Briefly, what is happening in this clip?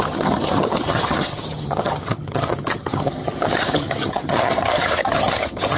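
Crinkling and tearing of plastic wrap and foil packs as a sealed trading card box is opened and its packs taken out, with scattered sharp taps and clicks of cardboard.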